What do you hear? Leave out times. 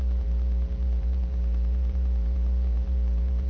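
Steady low electrical hum.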